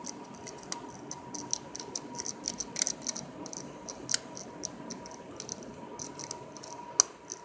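Lock-pick rake rocking in the keyway of a vintage Wilson Bohannan brass five-pin padlock under tension: many quick, light metallic clicks and scrapes as the pins are raked, with a sharper click about seven seconds in. The picker suspects a pin has been overset.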